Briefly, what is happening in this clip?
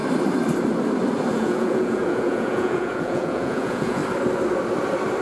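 ER9M electric multiple unit running past along the platform.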